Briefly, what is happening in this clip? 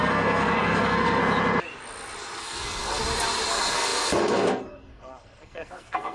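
Diesel engine of a tracked armored personnel carrier running steadily after start-up.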